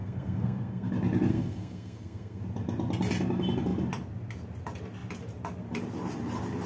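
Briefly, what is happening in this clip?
A steel spatula scraping and clicking against a steel kadhai as thick gram-flour batter is stirred with hot ghee.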